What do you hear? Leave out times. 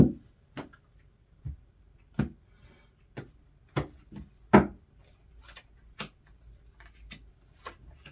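Tarot cards handled and dealt onto a wooden-sounding tabletop.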